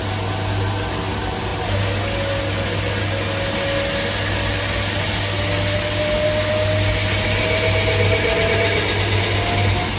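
Haas ST-20Y CNC lathe machining a steel pressure-pipe piece under flood coolant. The spindle and coolant spray give a steady hiss with a low hum, and a faint whine from the cut slowly rises in pitch through the middle.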